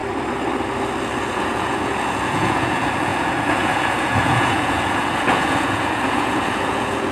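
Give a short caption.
Komatsu PC120-5 hydraulic excavator's diesel engine running steadily under load as it digs and swings, with a steady hum over the engine noise. A couple of sharp knocks stand out.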